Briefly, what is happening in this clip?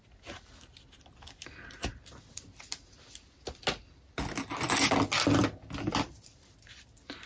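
Small rustles and clicks of card making: a strip of Tear & Tape double-sided tape is pulled from its roll and a ribbon is pressed onto a paper note card.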